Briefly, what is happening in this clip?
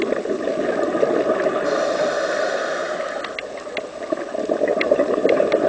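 Scuba diver's regulator breathing, heard underwater.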